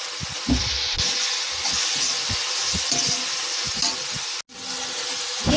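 Chopped mustard flowers and green garlic sizzling steadily in oil in a kadhai, just after two spoonfuls of water were added, with a few dull knocks.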